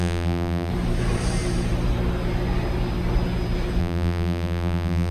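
Steady low rumble and hum of an underground BART subway station.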